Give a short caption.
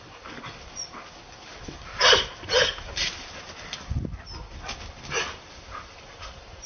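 Dogs at play barking.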